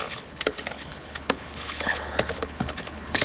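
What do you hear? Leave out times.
A metal spoon scraping and clinking in plastic tubs of yogurt and against aluminium pots as the food is scooped out and dropped in, a run of irregular light clicks and knocks.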